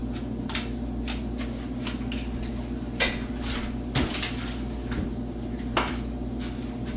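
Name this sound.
clicks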